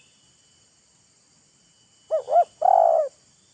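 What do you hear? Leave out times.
Spotted dove cooing.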